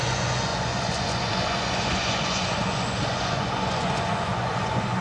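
Steady outdoor background noise, a low rumble with hiss, with one brief sharp noise just before the end.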